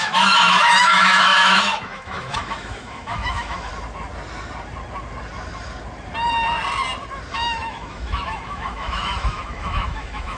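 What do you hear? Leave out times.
A flock of domestic geese honking in a loud, dense chorus.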